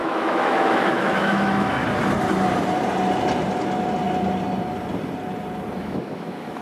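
Engine of a small landing-craft-type utility boat running underway at speed, a steady hum with a few held tones over the rush of its bow wave and wake, easing off in the second half.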